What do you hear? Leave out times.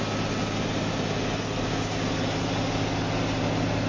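Cummins N14 diesel engine of a 1998 Ingersoll-Rand DM45LP crawler blast hole drill running at a steady speed.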